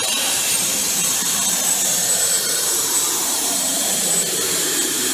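Lollipop vending machine's suction blower running steadily, a loud rushing hiss with a high whine, as its suction tube holds a lollipop and lifts it toward the prize chute. A lower motor hum underneath rises slightly and stops near the end.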